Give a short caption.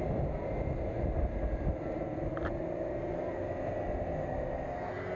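Off-road 4x4 engines working under load through mud and icy water.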